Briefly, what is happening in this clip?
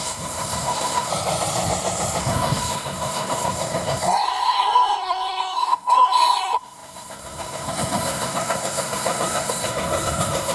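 Baldwin 2-4-2T narrow-gauge steam locomotive No. 762 'Lyn' working a train toward the microphone, its exhaust beats growing louder as it approaches.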